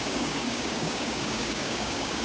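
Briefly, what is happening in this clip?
Shallow mountain creek running and trickling over rocks and small cascades in a steady rush.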